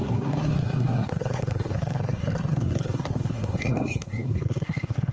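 Motorcycle engine running with a rapid steady pulse while riding, easing off briefly about two-thirds of the way in and then picking up again. Short high chirps come in over it near the end.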